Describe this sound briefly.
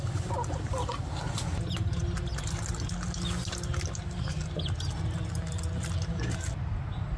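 Chickens clucking faintly over a steady low rumble.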